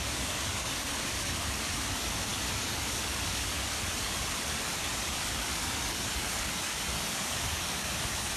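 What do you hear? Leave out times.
Steady rushing of the Shiraito Falls, a broad curtain of many thin waterfalls spilling down a rock cliff into a shallow, rocky stream.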